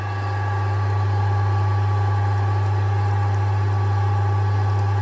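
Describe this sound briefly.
GM-5000 Plus screw oil press running while pressing safflower seed: a steady mechanical hum with several steady tones.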